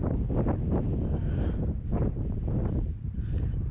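Strong wind buffeting the microphone: a heavy, fluttering low rumble that hardly lets up.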